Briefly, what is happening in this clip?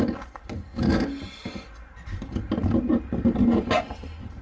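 Truma boiler's vent piece being worked through a hole cut in the camper van's metal side: irregular rubbing and scraping with several knocks.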